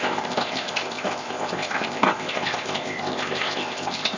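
Pan of rice and spiced water boiling on a high gas flame: faint, steady bubbling with small pops.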